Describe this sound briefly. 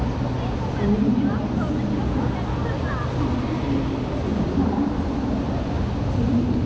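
Busy high-speed-rail platform ambience: a steady low hum under the scattered voices of passengers walking past a parked train.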